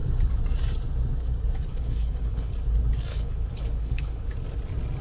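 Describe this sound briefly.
Car driving slowly, heard from inside the cabin: a steady low rumble of engine and road, with a few faint short higher-pitched ticks.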